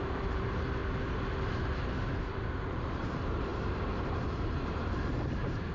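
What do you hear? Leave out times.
Wind rushing over the microphone of a rider's camera on a moving motorcycle, with the motorcycle's engine running steadily underneath.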